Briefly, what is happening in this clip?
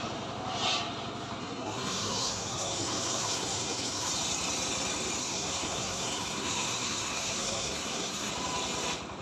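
Homemade cart-mounted circular saw ripping a teak log into planks.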